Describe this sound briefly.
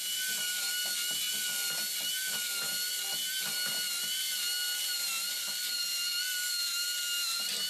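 Drill spinning a wire wheel against a rusty steel axle shaft to clean it. It runs at a steady, high, constant whine.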